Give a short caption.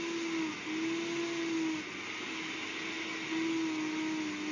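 Countertop blender with a glass jar blending fresh wheatgrass, apples and water into juice.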